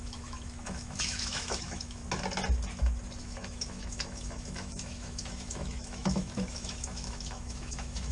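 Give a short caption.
Gasoline splashing and dripping as the clear bowl of a Marpac outboard fuel filter is unscrewed and lifted off the filter head, with a few short plastic clicks from handling.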